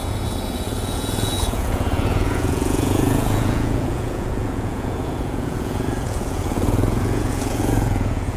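Motorcycle engines running, Benelli Imperiale 400 single-cylinders among them, with steady engine and road noise as the group moves off. The sound cuts off abruptly near the end.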